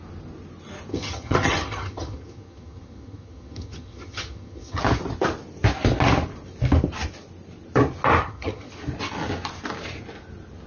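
A few light knocks and clatters at irregular intervals, loudest about two thirds of the way in.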